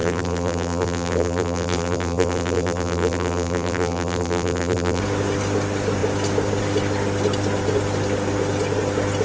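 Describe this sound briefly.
Steady trickle of water over a constant low hum, typical of a marine aquarium's circulation pump and water return.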